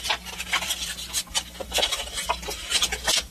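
Sheet of paper being reverse-folded by hand through several thick layers: faint rustling and short crackles, with one sharper crinkle about three and a half seconds in.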